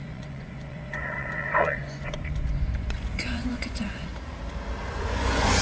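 Low rumble of a vehicle with a steady hum that stops about halfway. A brief burst of faint radio chatter from a scanner comes about a second in, and a rising rush of noise builds near the end.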